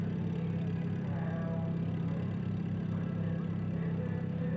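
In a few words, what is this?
race car engine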